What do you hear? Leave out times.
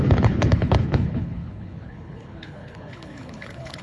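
Aerial firework shells bursting.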